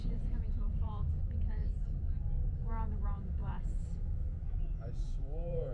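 Loud low rumble of a city bus's engine and road noise heard from inside the cabin, with people talking over it.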